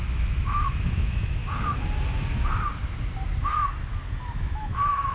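Airflow rushing over the microphone during a fast paraglider descent at 60–70 km/h. A variometer gives short beeps about once a second over it, its sink alarm for the steep descent, and the last tone is longer.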